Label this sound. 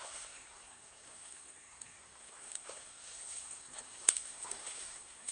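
fish splashing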